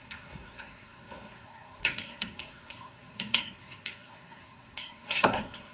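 Metal socket extension clicking and tapping against the inside of a suspension fork leg as it is worked down to find and engage the head of a bolt. Light clicks come at irregular intervals, with a louder clatter about five seconds in.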